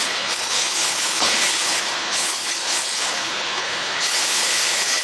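Aerosol can of WD-40 spraying in a steady hiss onto corroded underbody bolts, with one short click about a second in.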